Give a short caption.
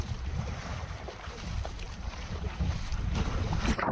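Surfski at sea under paddle: wind buffeting the microphone with a heavy rumble, water rushing past and irregular splashes as the paddle blades enter the water.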